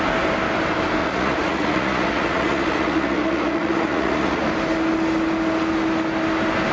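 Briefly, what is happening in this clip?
Boeing 777-200's twin turbofan engines at taxi power: a steady hum with several held tones over a broad rush.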